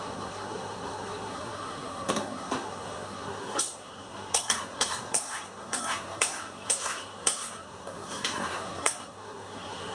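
Steel ladle knocking and scraping against a metal pan while rasam is emptied from it into a steel bowl: a quick run of sharp metal clinks and taps over a steady low hum.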